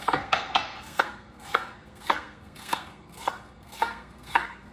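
Ceramic chef's knife chopping celery on a cutting board, an even run of crisp chops about two a second.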